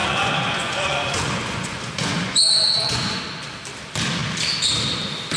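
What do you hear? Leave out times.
Basketball being dribbled and bounced on a wooden gym floor during live play, with short high squeaks of sneakers and players' voices calling out, all echoing in a large hall.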